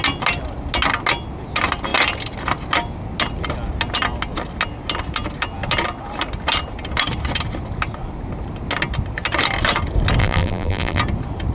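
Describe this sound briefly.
Wind buffeting the microphone of a pole-mounted action camera.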